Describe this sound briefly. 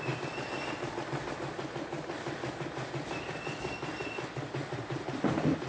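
CNY E960 embroidery machine stitching a design: the needle runs in a fast, even mechanical rhythm.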